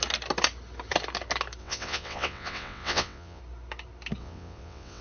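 Irregular light clicks and taps from objects being handled on a tabletop, bunched in the first three seconds and sparse after.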